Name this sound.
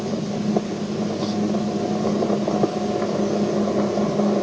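radio static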